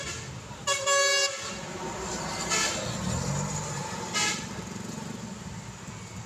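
Busy street traffic: motorcycles, cars and dump trucks running past with a steady engine and tyre rumble. A vehicle horn honks for over half a second about a second in, then gives two short toots later on.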